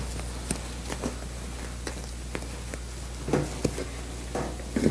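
Hands working a foam seat cushion over a metal spring seat frame: scattered soft rustles, scrapes and light taps, a little louder about three and a half seconds in and again near the end, over a steady low hum.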